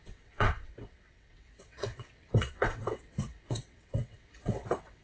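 A sharp knock about half a second in, then a run of light, irregular taps and knocks: handling noise as a small painted canvas is moved and set against the tabletop beside plastic cups.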